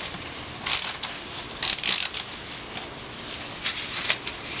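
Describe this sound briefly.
Socket ratchet clicking in repeated runs of quick ticks as it backs out the parking pawl bracket retaining bolts on a 4L80E transmission, with scattered clinks and a few louder knocks of metal tools and parts being handled.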